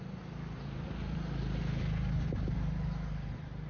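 A motor vehicle's engine passing by, its low hum growing louder to a peak about halfway and then fading, with one short click about two and a half seconds in.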